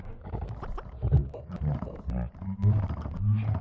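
Kyma granular voice processing: short, low, chopped voice fragments that break off every fraction of a second, with scattered clicks between them and no recognisable words.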